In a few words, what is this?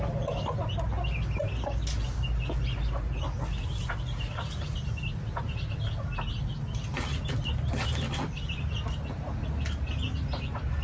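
rooster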